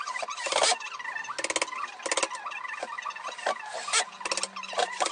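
Upholstery fabric being pulled and worked over the padded rim of a sofa: a string of short scratchy rubbing strokes at uneven intervals, with small squeaks from the cloth and foam.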